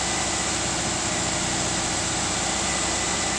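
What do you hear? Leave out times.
Massey Ferguson 385 tractor's four-cylinder diesel engine running steadily while it powers the hydraulic tipper raising a loaded soil trolley.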